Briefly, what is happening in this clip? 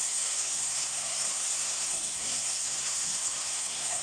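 Chopped onion sizzling steadily in hot oil in a steel pot while it is stirred with a wooden spoon: the sauté stage of the onion.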